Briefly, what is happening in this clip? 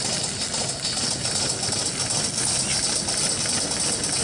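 Two live-steam Gauge 1 Aster BR 86 model tank locomotives.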